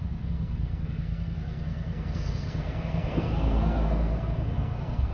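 Royal Enfield 650 parallel-twin motorcycle engine running at low speed as the bike rolls in and stops, a steady low rumble that swells a little about halfway through.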